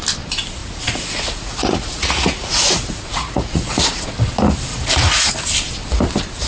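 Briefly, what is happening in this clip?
Scattered soft clicks and knocks.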